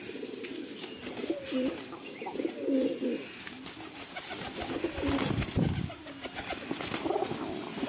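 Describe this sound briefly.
Domestic pigeons cooing.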